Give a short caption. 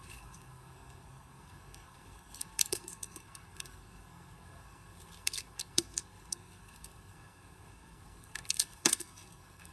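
Snap-off utility-knife blade cutting into a bar of soap, giving crisp crunching clicks in four short clusters.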